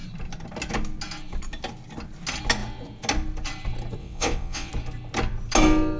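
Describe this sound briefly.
Irregular light metallic clicks and ticks as the upper control arm's ball joint stud is lined up in the knuckle and its nut is started by hand.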